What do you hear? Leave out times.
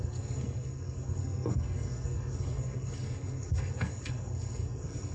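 Wooden rolling pin rolling out shortcrust pastry dough on a floured countertop, with a few short dull knocks as the pin presses and shifts, over a steady low hum.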